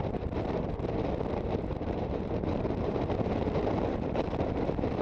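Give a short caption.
Steady wind rush buffeting the microphone on a moving Aprilia Sportcity Cube 250 scooter, with the scooter running and road noise underneath.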